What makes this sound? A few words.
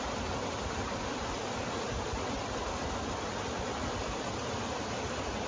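waterfall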